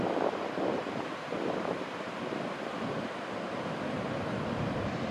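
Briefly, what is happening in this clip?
River rapids rushing steadily over rock ledges.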